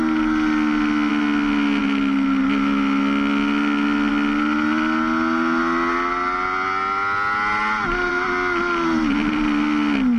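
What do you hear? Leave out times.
2005 Yamaha R6's inline-four engine at high revs, heard from on board at track speed: the engine note falls off and climbs again as the bike slows and accelerates, with four gear changes marked by sudden drops in pitch, over a rush of wind.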